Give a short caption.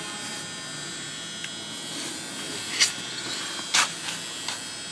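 Steady electrical hum and buzz from the machine beside a Bijur oil lubricator.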